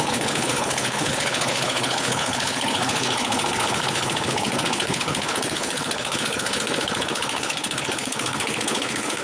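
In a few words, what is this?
car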